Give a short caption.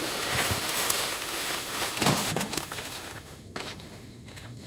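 Leaves and branches rustling and brushing against someone pushing through dense undergrowth on foot, with footsteps and small snapping ticks.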